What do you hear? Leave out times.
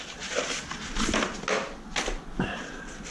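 Sheets of paper rustling and sliding as a bundle of documents is pulled out by gloved hands, with scattered light clicks and knocks.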